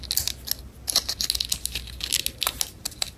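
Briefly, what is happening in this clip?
Scattered light clicks and short crinkles as small plastic doll pieces and their wrapping are handled.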